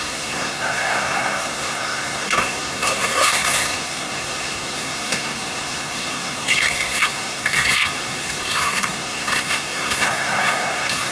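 Light clattering and scraping in two short bunches over a steady hiss, with a faint held pitched tone twice.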